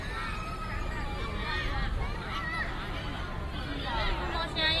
重慶公園, Banqiao Dist., New Taipei City - Walking through the park
Walking through the park, Traffic sound, Child, sound of the birds